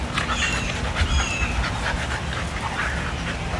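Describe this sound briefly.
Two dogs, a black Labrador and a brindle bulldog puppy, panting hard while they play-wrestle, with scuffling and a few low thumps.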